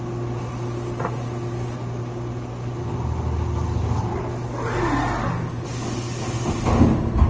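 Haas CNC vertical mill cutting a part clamped in a vise under flood coolant: a steady machine hum and coolant spray with an on-off cutting tone. About five seconds in there is a falling whine as the spindle lifts out of the cut, then louder rushing and clunking noise from the machine's moves near the end.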